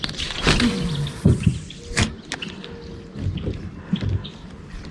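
A few sharp knocks and clicks from handling fishing tackle in a small boat, about a half, one and a half and two seconds in, followed by fainter scattered ticks over a quiet background.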